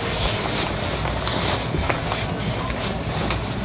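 Low room noise with a few faint, short knocks and rustles spread through it.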